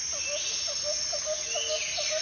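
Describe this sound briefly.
Outdoor rural ambience of birds and insects: a steady high insect drone, with birds calling in repeated falling whistles and short high notes.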